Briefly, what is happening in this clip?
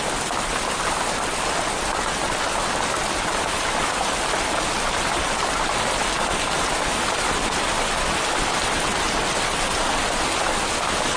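Steady rain on window glass: a dense, even patter of drops with no letting up.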